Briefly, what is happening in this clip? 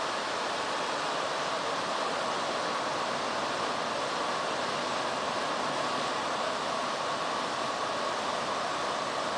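TEPO-AUTO TP901 tunnel car wash's drying blowers running steadily: a loud, even rush of air with a faint whine.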